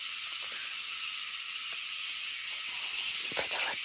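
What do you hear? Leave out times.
Steady hissing forest ambience.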